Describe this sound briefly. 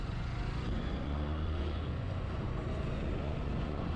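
A motorcycle being ridden, with heavy wind rush on the microphone.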